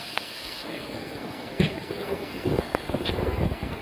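Wind gusting on the microphone in irregular low rumbles, over the steady wash of surf on the beach. A sharp knock about two seconds in is the loudest moment, and a fainter one follows.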